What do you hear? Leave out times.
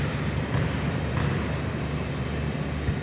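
Steady low hum of a gymnasium.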